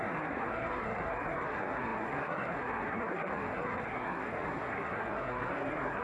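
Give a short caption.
Steady static hiss from an HF radio receiver tuned to the 11-metre band around 27.590 MHz: open-channel band noise while listening for a reply, with no voice coming through.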